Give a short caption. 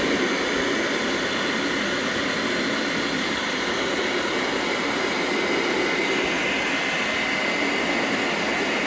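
Handheld hair dryer running steadily on its hot, high setting, blowing close against a refrigerator's control panel: an even rush of air with a thin steady whine over it.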